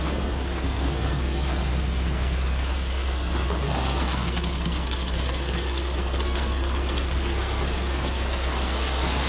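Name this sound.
concrete truck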